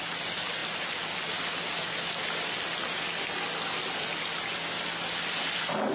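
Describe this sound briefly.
Steady, rain-like hiss of water at a diving pool, with a faint low hum underneath.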